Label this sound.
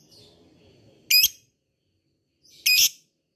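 lovebird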